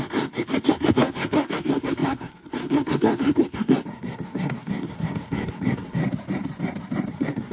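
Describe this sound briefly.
Knife sawing through a corrugated cardboard box in quick back-and-forth strokes, a rapid rasping scrape.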